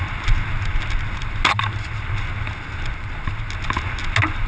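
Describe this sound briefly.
Enduro mountain bike descending a dirt singletrack at speed: wind rumbling on the microphone and tyres rolling over dirt.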